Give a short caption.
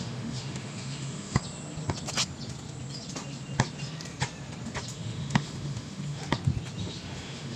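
Outdoor ambience with a low steady hum, scattered sharp taps and knocks at irregular intervals, and faint bird chirps.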